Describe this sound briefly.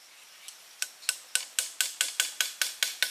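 Bamboo fence stakes being knocked into sandy ground.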